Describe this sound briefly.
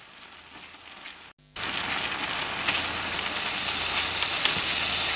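Chicken pieces frying in hot oil in a wok: a steady sizzle with scattered crackles and pops.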